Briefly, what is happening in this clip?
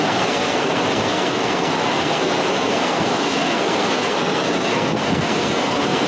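Water rushing steadily below a dam.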